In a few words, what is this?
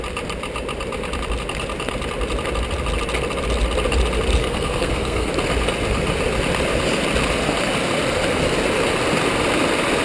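stream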